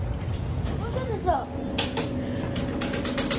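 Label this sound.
elevator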